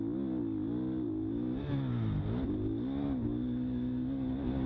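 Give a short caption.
Motocross dirt bike engine heard up close from the bike, revving up and dropping off again and again as the rider accelerates out of turns and over jumps and shuts off before them, with clatter and scraping from the bike over the rough track.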